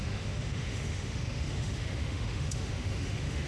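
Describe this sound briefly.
Steady low outdoor rumble.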